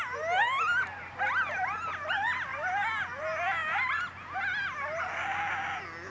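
Coyote howling in a quick run of quavering yips and short howls that swoop up and down in pitch, easing off a little near the end.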